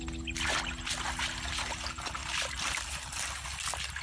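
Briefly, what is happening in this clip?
Water splashing and draining out of a woven bamboo basket as it is dipped and lifted in a shallow muddy pool.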